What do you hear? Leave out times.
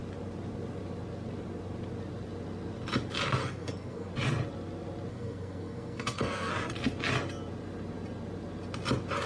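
Chinese cleaver cutting a red pepper on a wooden cutting board.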